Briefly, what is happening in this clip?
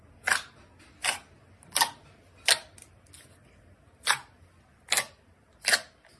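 Slime being pressed and squeezed by hand.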